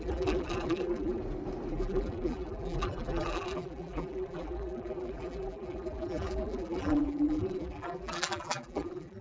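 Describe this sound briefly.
Cat D6K crawler dozer's C6.6 diesel engine running steadily under load while ripping, heard from inside the cab, with constant clatter and rattling from the tracks and cab.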